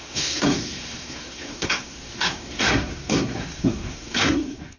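Sharp mechanical clicks and knocks in an EN57 electric train's driver's cab, about eight of them spread over five seconds; then the sound stops dead.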